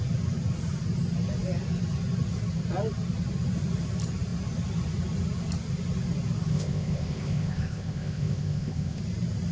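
A steady low rumble, like a running engine, with faint background voices and two sharp clicks around the middle.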